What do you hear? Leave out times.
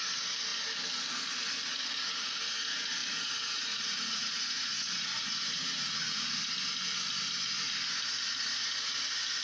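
Steady hiss of a water spray from a hose nozzle, rinsing the finned coil of a window-type air conditioner during cleaning.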